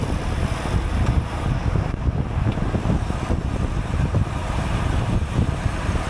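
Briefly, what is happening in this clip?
Steady wind rushing over a GoPro's microphone on a racing bicycle at speed, with road and tyre noise underneath.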